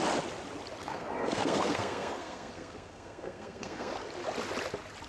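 Small waves washing in the shallows at the shore, the wash rising and falling every second or two.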